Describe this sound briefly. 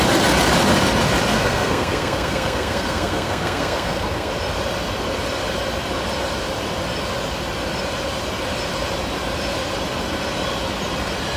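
Freight train of covered hopper cars rolling past close by: a continuous rumble and rattle of steel wheels on the rails.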